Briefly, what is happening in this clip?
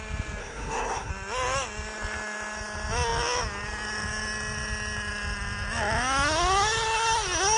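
Traxxas Nitro Slayer 1:8 RC truck's small nitro engine revving as it drives: a high, buzzing pitch that climbs and falls again and again.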